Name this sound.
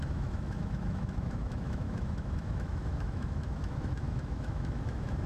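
traffic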